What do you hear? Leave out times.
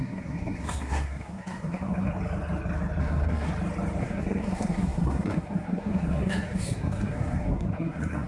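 A small fishing boat's engine running steadily.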